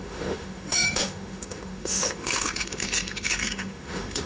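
Eggs cracked on the rim of a glass mixing bowl. A sharp glassy clink rings briefly about a second in, then lighter taps and clicks follow.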